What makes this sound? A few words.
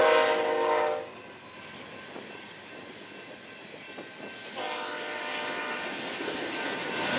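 freight train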